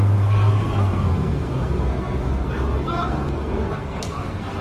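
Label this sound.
players shouting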